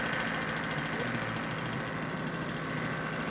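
Engine of a large 1:3.3 scale RC de Havilland DH.82A Tiger Moth model aircraft running steadily on the ground, held back by hand before takeoff.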